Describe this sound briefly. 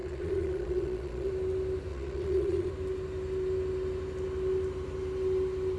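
Mercedes-Benz OH 1626 bus idling, with a steady single-pitched note of air escaping from its compressed-air system over the low engine rumble. This is the bus's characteristic air sound.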